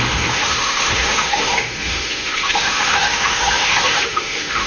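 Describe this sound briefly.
Bathroom tap running into the sink while shaving lather is rinsed off the face.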